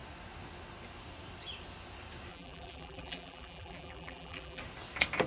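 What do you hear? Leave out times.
Rubber gasket strip being pushed into the groove of an aluminium 80/20 extrusion frame, with scattered handling clicks and knocks against the metal.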